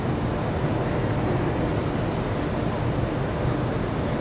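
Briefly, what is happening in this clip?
Steady low wind rumble buffeting the microphone on an open ship's deck, an even noise with no clear tone.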